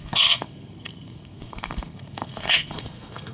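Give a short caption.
Common grackle at a hanging seed feeder close to the microphone: irregular pecking taps and clicks on the seed and plastic tray, with louder knocks and wing flutters as it shifts and lands.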